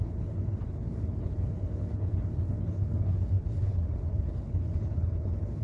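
Steady low rumble of a Fiat Doblo being driven over a snowy road: engine and tyre noise heard from inside the cabin.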